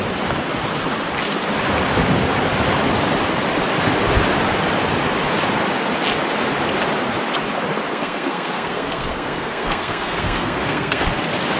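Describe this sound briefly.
Small sea waves washing steadily over a rocky shoreline, with wind buffeting the microphone and a few faint clicks.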